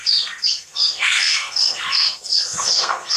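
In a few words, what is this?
bird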